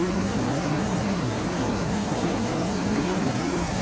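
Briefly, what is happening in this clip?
PE plastic film washing line running: a loud, steady mechanical drone with a steady low hum and no breaks.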